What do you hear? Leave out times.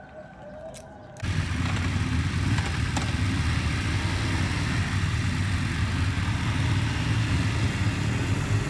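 Motorcycle engines running loudly.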